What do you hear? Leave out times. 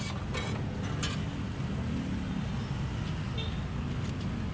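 Metal spatulas scraping and clacking on a steel flat-top griddle as chopped pork sisig is worked and scooped up, in irregular sharp strokes. Under it runs a steady rumble of street traffic.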